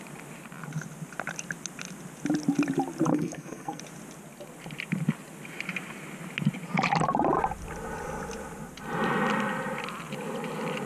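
Heard underwater: small clicks and knocks of rocks and shells being moved by hand on a creek bed, then a loud bubbling burst about seven seconds in, followed by a steady hum.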